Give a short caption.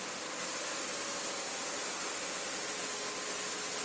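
Steady, unbroken whirring of machinery running, with a strong high hiss over it.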